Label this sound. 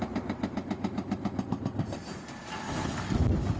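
hydraulic breaker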